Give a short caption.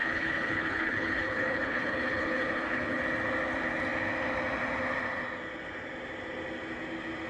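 Gauge 1 model Class 66 diesel locomotive running with a train of bogie wagons: a steady drone with a constant high whine.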